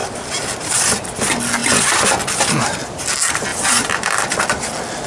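A deflated knobbly bicycle tyre rubbing and scraping against the rim-brake pads as it is squeezed through them, in a few short bursts of handling noise.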